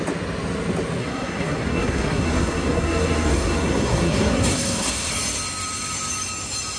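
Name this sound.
track maintenance train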